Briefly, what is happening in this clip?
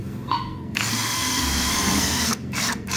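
Brushless 20 V cordless drill driver driving a screw into the metal edge of a solar panel.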